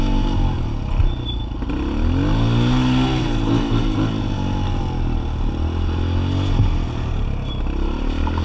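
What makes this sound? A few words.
dirt bike engine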